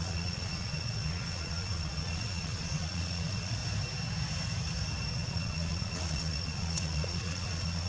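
Steady outdoor background noise: a continuous low rumble with a thin, steady high-pitched whine over it.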